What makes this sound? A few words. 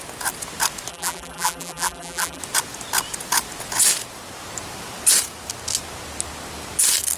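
ferro rod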